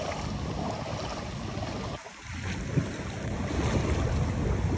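Shallow floodwater sloshing and splashing around a kayak being paddled, with wind buffeting the microphone.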